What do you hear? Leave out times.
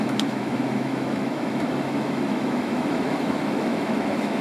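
Steady cabin noise inside a Boeing 777-300ER as it taxis: a constant low rumble and hum from its GE90 engines at taxi power and from the wheels rolling on the taxiway.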